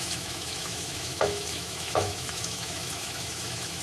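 Raw chopped bacon sizzling as it starts to fry in a nonstick frying pan, stirred with metal tongs. There are two sharp clicks of the tongs against the pan near the middle.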